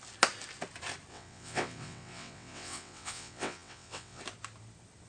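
Small packaged parts and a cardboard accessory tray being handled: a scattered series of small clicks and taps with faint rustling.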